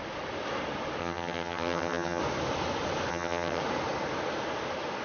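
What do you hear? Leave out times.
Ocean surf breaking on a sandy beach and against rocks.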